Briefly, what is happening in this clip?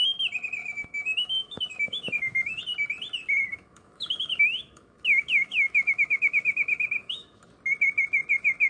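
German wind-up singing-bird cage automaton (bird whistler) singing with a loud chirp: its bellows-driven whistle repeats phrases of fast chirping trills and rising-and-falling warbles, with short pauses between phrases.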